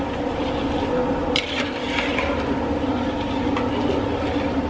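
Perforated metal ladle stirring rice through boiling water in a large aluminium pot, with watery sloshing and scraping against the pot over a steady background rumble. One sharp clink of metal on metal about a second in.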